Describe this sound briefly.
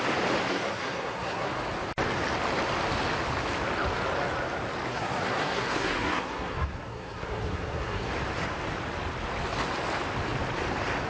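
Wind buffeting the microphone over the steady wash of sea waves: an even hiss with gusty low rumbles.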